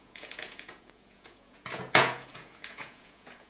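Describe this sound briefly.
Scissors snipping open a foil bag of ground coffee.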